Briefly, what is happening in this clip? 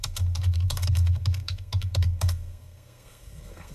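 A computer keyboard being typed on.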